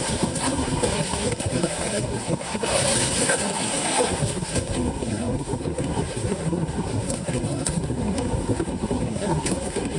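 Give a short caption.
Engine of a motorized outrigger boat running steadily under way, mixed with strong wind buffeting the microphone and the rush of choppy water.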